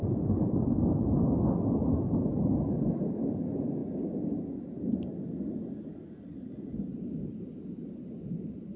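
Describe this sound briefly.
Thunder.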